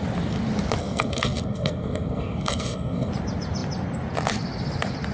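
Kitchen knife dicing a green pepper on a plastic cutting board: a handful of sharp, irregular taps of the blade on the board, three of them in quick succession about a second in.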